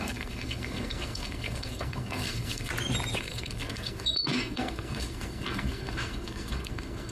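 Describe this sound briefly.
Capuchin monkey chewing raw white bell pepper: irregular small wet crunches and clicks.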